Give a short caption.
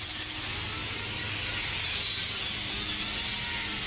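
Handheld angle grinder working a steel frame: a harsh hiss of the disc on metal over the motor's whine. The whine dips and recovers as the disc is pressed into the work.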